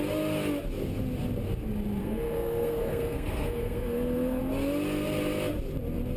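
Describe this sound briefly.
Toyota Supra (JZA80) race car engine heard from inside the cabin, rising in pitch as it accelerates and dropping back at each gear change.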